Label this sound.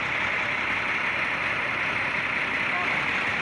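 vehicle horn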